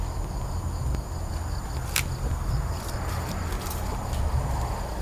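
Insects chirping steadily in the high register over a low, uneven rumble, with one sharp click about two seconds in.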